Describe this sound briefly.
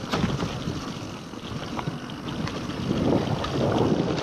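Wind rushing over the action camera's microphone as a Scott Genius LT mountain bike rides a trail.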